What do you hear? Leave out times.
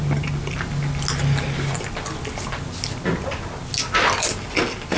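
Dry saltine crackers being bitten and chewed.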